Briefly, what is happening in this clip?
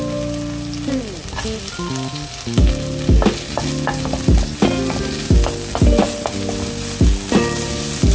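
Garlic, onion and carrots sizzling in hot oil in a nonstick wok while a wooden spatula stirs them, with frequent short scrapes and taps of the spatula against the pan.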